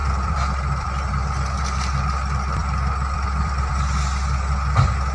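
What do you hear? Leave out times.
Hydraulic excavator's diesel engine working under load.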